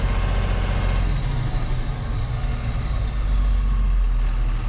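Tata tipper truck's diesel engine running steadily at low revs, heard from inside the cab while the truck reverses slowly.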